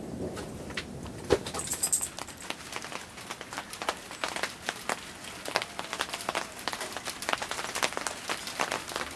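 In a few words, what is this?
rain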